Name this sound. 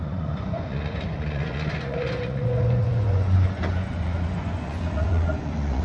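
truck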